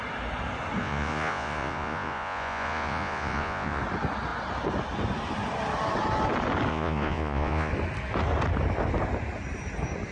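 Steady rumbling and rushing noise of a moving vehicle, with clattering knocks and a brief squeal in the second half.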